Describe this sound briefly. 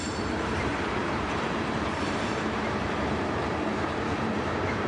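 Freight train tank cars rolling past close by with a steady, loud rumble of wheels on rail and some clickety-clack over the joints.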